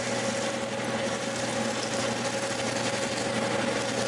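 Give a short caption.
Logan 10-inch lathe running while a 23/64-inch twist drill in an Albrecht chuck bores into the spinning workpiece: a steady machine hum with a held tone under the hiss of cutting.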